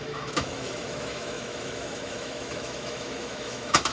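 Self-serve fountain soda dispenser humming steadily, with a sharp click about half a second in and a louder click near the end.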